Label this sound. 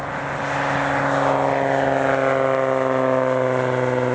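propeller plane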